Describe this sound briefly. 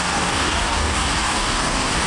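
City street traffic: cars passing one after another over a steady low rumble, the sound swelling as each vehicle goes by.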